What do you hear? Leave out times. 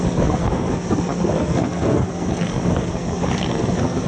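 Outboard engine of a 3D Tender Nividic rigid inflatable boat running steadily at about 34 mph, with wind buffeting the microphone. The hull slaps the small waves in short, irregular knocks.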